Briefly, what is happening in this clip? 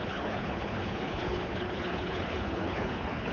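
A train rolling past with a steady rumble and clatter of wheels on rail and a few brief high-pitched squeals.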